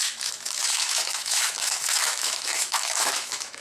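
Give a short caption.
Foil wrapper of a hockey trading-card pack crinkling as it is torn open by hand and the cards are pulled out.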